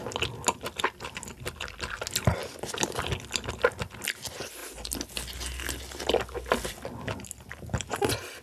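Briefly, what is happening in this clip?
Close-miked eating of raw king crab leg meat: soft meat bitten and sucked off the shell and chewed, a dense, irregular run of wet clicks and smacks.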